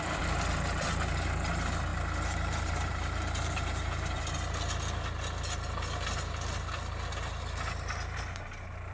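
Sonalika 745 tractor's diesel engine running steadily under load while pulling a plough through dry soil, growing a little fainter near the end as the tractor moves away.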